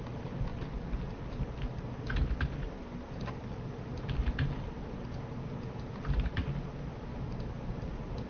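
Irregular clicking of computer keyboard keys and mouse buttons, a few clicks half a second in uneven clusters, over a steady background hiss.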